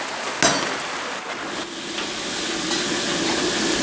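A single sharp chop of a cleaver through a small crab onto a wooden chopping board, about half a second in. Then the steady rush of a wok burner grows louder over the last seconds.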